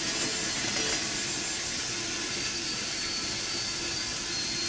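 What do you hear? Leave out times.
Railcars rolling slowly past, with a steady rushing hiss of gravel ballast running out of a hopper car's gates onto the track.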